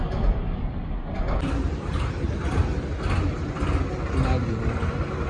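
Modified tractor's diesel engine running steadily, with voices in the background.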